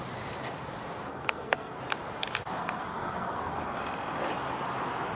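Steady wind noise on a phone microphone outdoors, swelling slightly in the second half, with a few faint clicks around one and a half seconds in.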